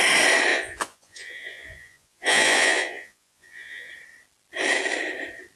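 A person breathing hard after a steep climb, close to the microphone: three heavier breaths alternate with two softer ones, roughly one breath every second.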